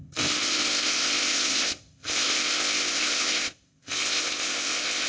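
Hart 20V brushed impact driver hammering on a 22 mm lug nut torqued to 120 ft-lb, in three bursts of about a second and a half with short pauses between as the trigger is pulled and let go, working the tight nut loose.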